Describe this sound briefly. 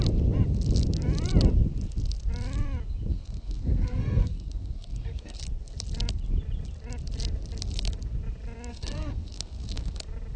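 Whites MX Sport metal detector in all-metal mode at full sensitivity (10) giving a series of short rising-and-falling warbling tones as the coil is swept over the ground.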